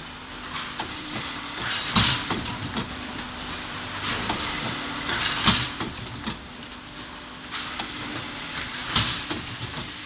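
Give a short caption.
Handle welding and hole-punching machine for metal cans cycling.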